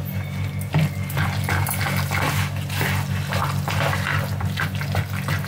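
Steel spoon stirring a thick, wet semolina and vegetable batter in a plastic bowl: irregular squishing and scraping strokes. A steady low hum runs underneath.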